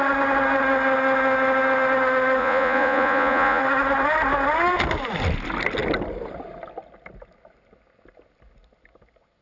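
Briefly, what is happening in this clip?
Hot rod race boat's engine running at a steady high speed under heavy spray noise.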